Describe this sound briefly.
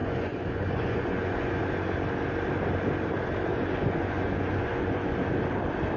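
Motorbike engine running steadily while riding, heard from on board along with road and wind noise.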